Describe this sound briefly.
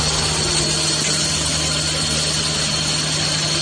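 Machinery running steadily: a constant low hum with a faint high-pitched whine above it.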